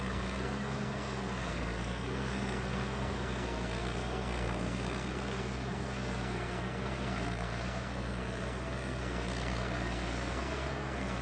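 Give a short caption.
Diesel engines of a forestry harvester and forwarder running steadily, the engine note rising and falling slightly as they work.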